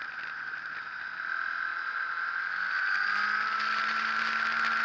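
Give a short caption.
Sport motorcycle engine heard onboard over a steady wind rush.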